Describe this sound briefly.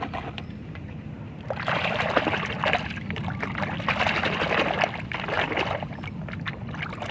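A short knock.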